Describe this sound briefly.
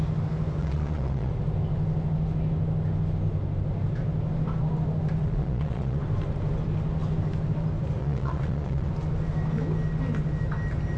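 Singapore MRT train standing at a platform with a steady low hum.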